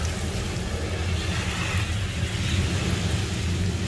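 Water spraying from a garden hose onto potted plants, a steady hiss over a low rumble, starting suddenly at the beginning.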